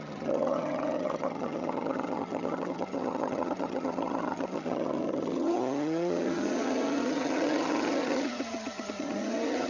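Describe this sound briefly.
Mercury 9.8 two-stroke outboard motor running with its lower unit in a water barrel.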